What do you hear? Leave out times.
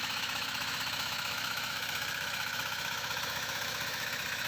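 Power tiller's single-cylinder diesel engine running steadily under load as it drives cage wheels and a rotavator through flooded paddy mud.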